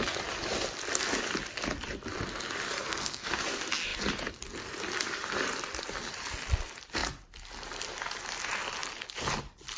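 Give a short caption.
Hands squeezing and kneading a large lump of foam-bead slime: the tiny foam beads crackle and crunch almost without pause, rising and falling with each squeeze.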